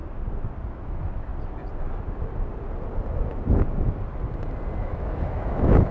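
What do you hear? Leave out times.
Rushing airflow and wind buffeting on a camera mounted on a rigid-wing hang glider's keel tube in gliding flight.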